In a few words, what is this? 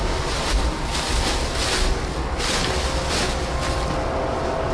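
plastic bag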